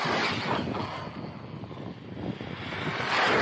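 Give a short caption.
Arrma Outcast 6S BLX RC truck running hard on asphalt.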